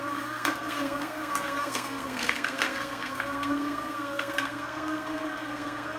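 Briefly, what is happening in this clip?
Vertical slow juicer's motor running with a steady, slightly wavering hum while carrot sticks are fed in.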